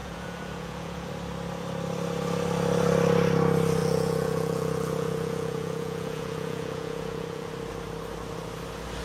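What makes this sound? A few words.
engine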